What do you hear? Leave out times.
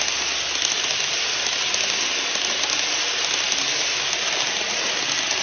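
N-gauge model trains (a TOMIX 103 series and a KATO E231 series) running past on the layout track: a steady, hissing rattle of the small wheels on the rails.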